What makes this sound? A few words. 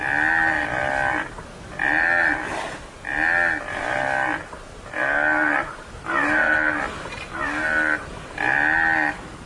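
tamaraw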